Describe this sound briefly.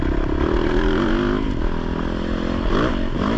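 Off-road racing motorcycle engine revving hard, its pitch rising and falling again and again as the rider works the throttle and shifts, over a constant low rumble and rattle from the bike on rough ground.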